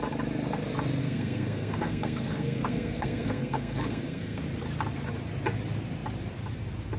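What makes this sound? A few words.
engine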